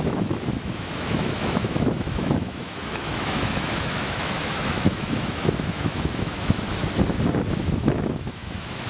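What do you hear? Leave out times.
Skógafoss waterfall's steady rush of falling water.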